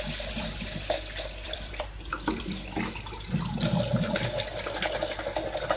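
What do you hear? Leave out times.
Kitchen tap running, its stream splashing into a plastic bowl in a stainless steel sink as the bowl is filled with fresh water.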